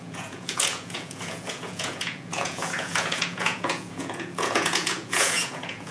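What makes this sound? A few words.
plastic wrap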